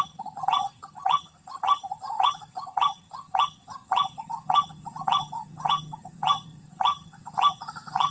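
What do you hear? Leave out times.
Watercock calling.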